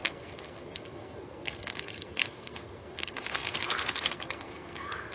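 Rustling and crinkling of a winter glove's fabric close to the microphone, heaviest for about a second near the middle, among scattered sharp crackles and clicks.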